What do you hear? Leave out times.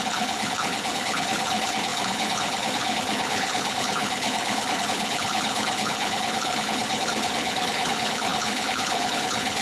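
Chaika-2 sewing machine running continuously at a steady speed, stitching through a strip of heavy material.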